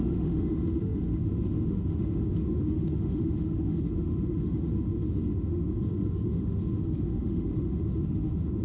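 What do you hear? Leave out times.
Steady loud cabin rumble of a Boeing 737-800 rolling along the runway, its CFM56 engines running, with a faint steady whine above the rumble.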